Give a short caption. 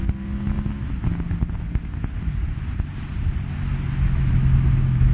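1992 Yamaha Vmax 1200's V4 engine through Delkevic slip-on exhausts, heard from the rider's seat. It runs steadily.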